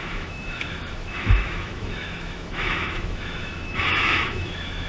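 A person breathing hard in loud gasps and snorts, roughly one breath a second, from the effort of moving a motorcycle. A dull thump comes about a second in.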